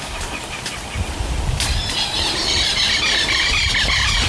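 Birds chirping and twittering in the background, growing louder over the second half, over a low rumble of wind, with a single faint click.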